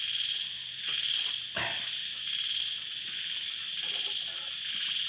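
Frogs and insects calling in a steady night chorus, a high trilling, with a faint knock about one and a half seconds in.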